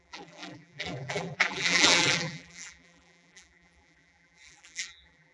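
Sheet-metal tray of a wire bird cage being handled: a few sharp metallic clicks and clanks, then a louder scraping slide about one and a half seconds in, like a drawer, and a few more clicks near the end.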